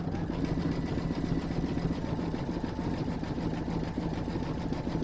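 Computerized embroidery machine sewing satin stitch: a steady, rapid run of needle strokes over a constant motor hum.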